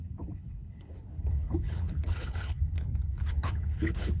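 Spinning reel being cranked with the rod bent under load: two short spurts of raspy, whirring reel gear, about two seconds in and near the end, with light clicks between and a low steady rumble underneath.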